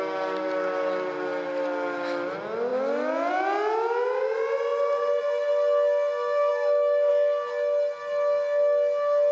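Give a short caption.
Fire station's roof-mounted call-out siren sounding for an emergency call.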